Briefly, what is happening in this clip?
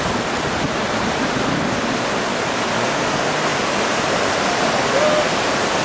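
Steady rush of ocean surf breaking on a sandy beach.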